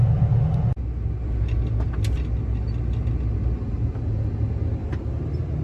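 John Deere tractor's diesel engine running steadily, heard from inside the cab, with a few light clicks over it. The engine sound breaks off and changes about a second in.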